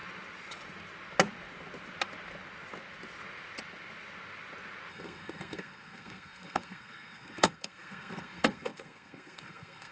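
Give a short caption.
Hand-tool work on a car door: scattered sharp clicks and knocks of a screwdriver, fixings and the plastic inner door carrier being undone and lifted away.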